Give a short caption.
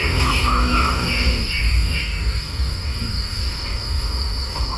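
Steady high-pitched evening insect chorus.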